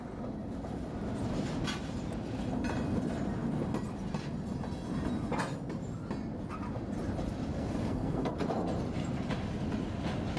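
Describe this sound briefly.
Portland & Western freight train's boxcars and covered hoppers rolling past: a steady rumble of steel wheels on rail, with repeated clicks and clacks as the wheel trucks go over the track.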